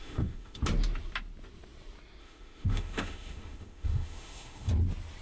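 Laundry being handled in the drum of a front-loading washing machine: cloth rustling and several dull thumps and knocks against the drum and door, the loudest about five seconds in.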